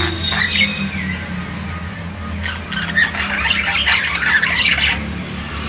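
Budgerigars chirping and chattering: a few calls in the first second, then a busier stretch of chirps from about two and a half to five seconds in, over a steady low hum.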